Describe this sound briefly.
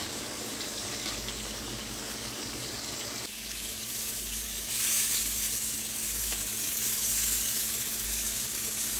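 Food sizzling in a frying pan.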